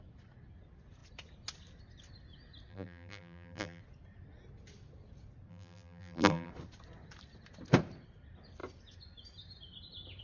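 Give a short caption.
Subaru Outback Wilderness's plastic rear bumper cover being pressed back onto the car.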